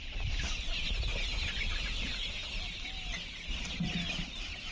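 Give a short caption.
A large flock of Sonali chickens clucking and chattering together. The noise comes in stretches and drops to near silence a few times.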